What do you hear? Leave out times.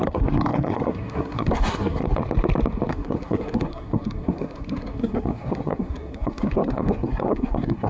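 Mountain bike clattering and rattling over rough dirt singletrack.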